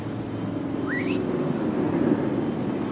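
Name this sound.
traffic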